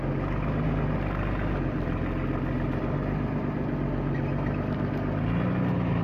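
Mercedes-Benz Unimog truck's engine running under way, heard from the cargo bed behind the cab. The revs rise about five seconds in.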